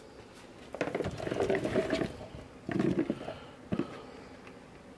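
Chopped vegetables (corn pieces, potato chunks, zucchini) tipped from a bowl into a slow cooker crock, tumbling and clattering in two bursts, then one sharp knock about four seconds in.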